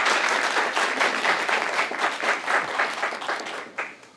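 A seated audience applauding, a dense patter of many hands clapping that thins out and dies away near the end.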